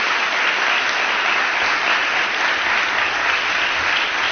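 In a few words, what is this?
applause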